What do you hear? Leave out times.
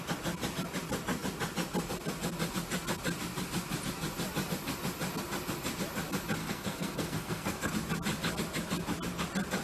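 A steam train heard from an open carriage window: the locomotive working and the carriages rolling.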